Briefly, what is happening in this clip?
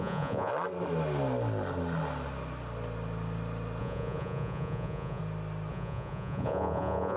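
BMW E46 M3's S54 inline-six exhaust note through a Gruppe M replica exhaust with two AR20 resonators.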